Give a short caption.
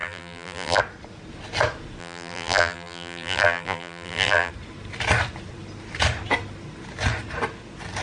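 Chef's knife chopping bell peppers and onion on a wooden cutting board.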